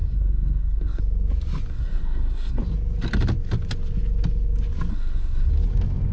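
Car driving slowly with a steady low engine and road rumble, and a series of knocks and rattles as the wheels go over onto a rough bridge, the sharpest cluster about three seconds in.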